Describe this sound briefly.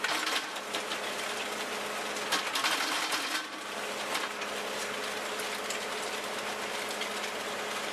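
Skid steer's engine and hydraulics running steadily while the Danuser MegaMixer S75 steel auger churns a batch of concrete mix in the bucket, a constant drone under a grinding, rattling clatter.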